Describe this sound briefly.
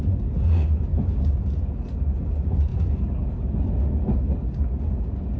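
A train running on the line: a steady, loud, low rumble with a few faint clicks.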